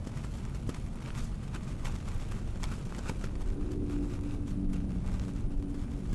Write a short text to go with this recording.
Recording of sound from a feather flag at entrance to parking lot for REAL WC soccer field.